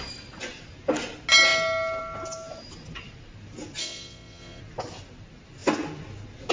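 Irregular knocks of a knife and whole fish against a wooden cutting board as fish are cut and shifted. The loudest knock, about one and a half seconds in, is followed by a clear metallic ring that fades over about a second.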